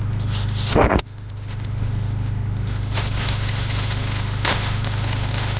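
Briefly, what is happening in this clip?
Plastic wrapping of a new cabin air filter crinkling and rustling as the filter is unwrapped and pulled out.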